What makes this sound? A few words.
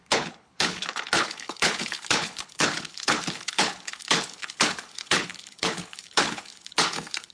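glass breaking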